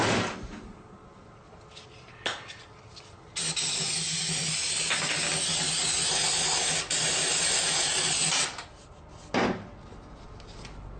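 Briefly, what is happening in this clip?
Scraping and rubbing on a Coleman 125 ATV engine's crankcase as old base gasket material is cleaned off the mating surface.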